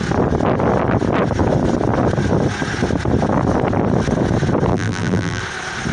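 Engine of a Nissan Terrano off-road SUV on 40-inch tyres running under load as it crawls nose-first down a steep mud mound, easing off briefly about five and a half seconds in.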